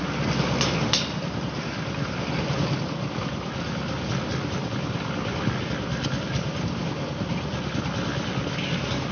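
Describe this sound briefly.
Steady wind rumble on the microphone.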